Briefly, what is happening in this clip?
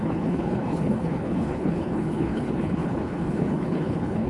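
Steady airliner cabin noise: an even, low rush of engine and airflow that holds the same level throughout, with a few faint clicks.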